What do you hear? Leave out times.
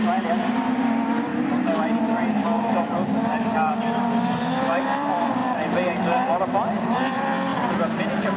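Dwarf race cars running laps on a dirt speedway, several engines working hard with their pitch rising and falling as the cars go around.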